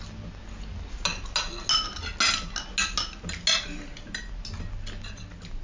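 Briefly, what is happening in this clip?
Forks and spoons clinking against plates as several people eat, in irregular sharp clinks.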